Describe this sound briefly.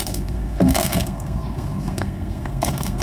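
Clear plastic wrapping on a boxed phone case crinkling as the package is handled.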